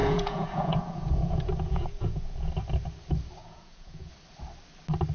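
A single very loud shot from a 12-gauge Yildiz Elegant A3 TE Wildfowler side-by-side shotgun, picked up by a camera mounted on the gun, about a third of half a second in. It is followed by a couple of seconds of low rumble and handling knocks, and a few light knocks near the end.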